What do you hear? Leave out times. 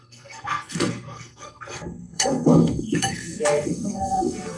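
Metal spoon and fork clinking and scraping against a ceramic bowl while mixing and scooping noodles.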